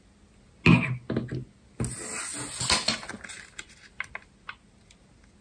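Crafting noises on a wooden tabletop as a glue stick is put aside and a paper circle is pressed onto a cardboard disc: a knock about a second in, a short rustle with one sharp click near the middle, then a few light taps.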